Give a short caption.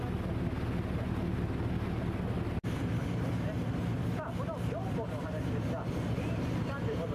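Steady drone of a sightseeing cruise boat's engine under way.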